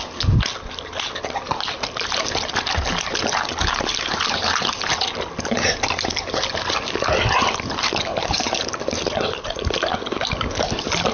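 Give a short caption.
Golden retriever chewing and crunching broccoli florets and pieces of meat close to the microphone, a dense run of wet, crackly mouth sounds with a few dull thuds.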